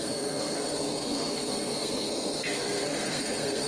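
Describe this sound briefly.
Handheld butane blow lamp burning with a steady hiss as its flame heats a flux-coated wire joint to melt soft solder.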